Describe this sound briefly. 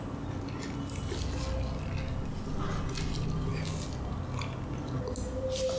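Close-miked chewing of soft, creamy custard apple flesh, with wet mouth clicks.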